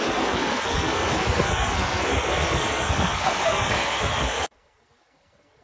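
Wind buffeting the phone's microphone, a dense steady rush with gusty low swells, that cuts off suddenly about three-quarters of the way in.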